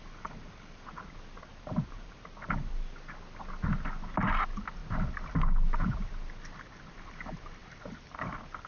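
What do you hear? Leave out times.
Choppy water slapping against the plastic hull of a Hurricane Skimmer 140 fishing kayak, with irregular knocks and splashes as a bass is brought alongside and netted.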